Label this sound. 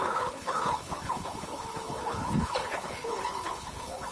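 chicken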